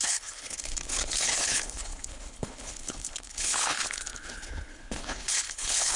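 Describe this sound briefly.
Steel shovel digging and scraping into rocky, gravelly ground.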